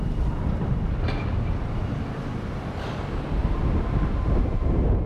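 Spinning roller coaster car running along its steel track, its wheels giving a steady loud rumble, with wind buffeting the microphone.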